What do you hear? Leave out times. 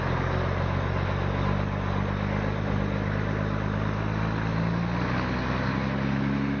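Mack B-61 truck's diesel engine pulling away and accelerating.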